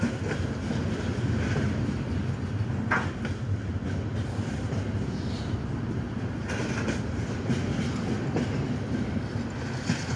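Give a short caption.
Freight train cars rolling past below: a steady rumble of steel wheels on the rails, with scattered clacks over the rail joints.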